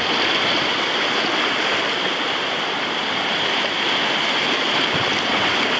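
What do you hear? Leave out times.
Whitewater rapids rushing loudly and steadily around an inflatable raft.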